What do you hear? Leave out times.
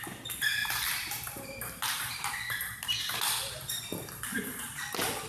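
Table tennis rally: a celluloid ball clicking off rubber paddles and bouncing on the table in quick irregular strikes, with voices in the background.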